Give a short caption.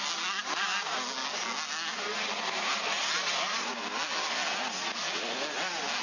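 Several 85 cc two-stroke motocross bikes racing, their engines revving up and down, with the pitch rising and falling again and again as more than one bike overlaps.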